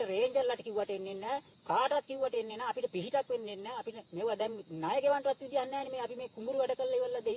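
A man speaking continuously to camera, over a steady faint hiss in the recording.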